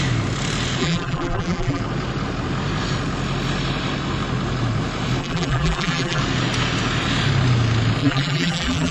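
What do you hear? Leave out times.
Vehicle engine running and revving up and down again and again, its pitch falling and rising repeatedly, over a steady hiss.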